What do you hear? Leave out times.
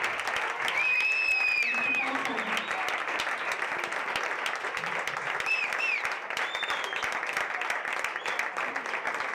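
Theatre audience applauding steadily, with scattered whistles and cheers over the clapping.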